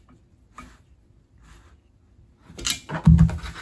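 A few faint clicks of a screwdriver working a small screw, then a quick cluster of metal knocks and rattles as rifle chassis parts are handled and fitted together, loudest a little past three seconds in.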